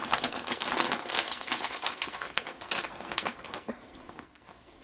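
Plastic bag of grated cheese crinkling and rustling as a hand rummages in it for a handful, dying away about four seconds in.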